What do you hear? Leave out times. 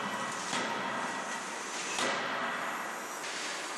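CNC hydraulic die forging hammer striking red-hot steel in closed dies to forge connecting rods.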